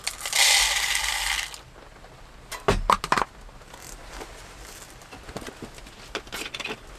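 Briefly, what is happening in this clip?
Hands preparing food at a small wooden table.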